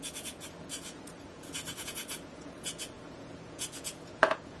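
Aerosol hairspray can spritzing in short hissing bursts, in several quick clusters. About four and a half seconds in comes a single sharp click, the loudest sound.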